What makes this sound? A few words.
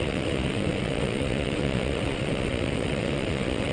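waterfall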